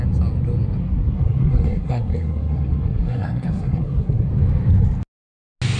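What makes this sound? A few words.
car interior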